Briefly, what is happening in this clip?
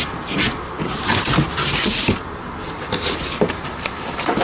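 Rustling and crinkling with scattered clicks and knocks of things being handled, irregular throughout.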